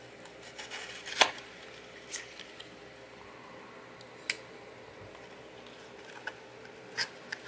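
Knife blade slitting the seal of a small paperboard box, faint scraping of blade on card with one sharp click about a second in. A few light ticks and rustles follow as the box's end flap is pried open near the end.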